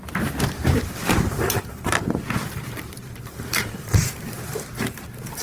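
Hands pressing and pushing on the sheet-metal top cover of a Cisco Nexus 1110-X rack server: scattered clicks, knocks and scrapes of metal, with the loudest knock just under four seconds in. The lid does not slide open.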